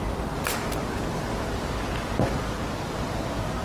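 Golf iron striking the ball on a short pitch shot: a single crisp click about half a second in. About two seconds later comes a second, sharper knock, over a steady low background noise.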